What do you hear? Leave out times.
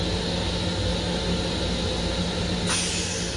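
Running noise of an LIRR M7 electric railcar heard inside its small restroom, with a few knocks and clicks.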